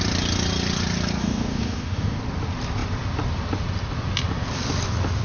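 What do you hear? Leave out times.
Busy street traffic: vehicle engines running in a steady low rumble, with a few short clicks and knocks.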